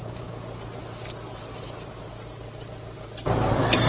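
Steady low hum of a car's engine and road noise heard inside the cabin while driving. About three and a half seconds in, the noise suddenly gets louder and fuller.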